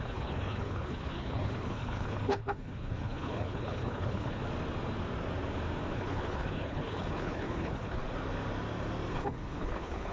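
Kawasaki Versys 250 parallel-twin motorcycle engine running steadily on the road, with road and wind noise. A short vehicle-horn toot comes about two and a half seconds in.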